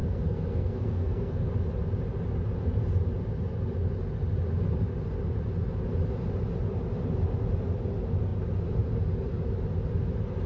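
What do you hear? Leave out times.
Steady low rumble of a car driving at speed, heard from inside the cabin: tyre and road noise with the engine underneath.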